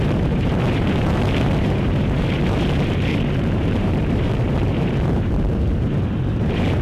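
Loud, steady wind rumble buffeting the camera microphone on a moving sport motorcycle, with the motorcycle's engine running underneath.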